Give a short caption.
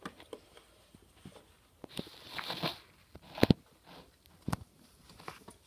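A cat biting, rubbing and rolling on a catnip pouch on a stone countertop.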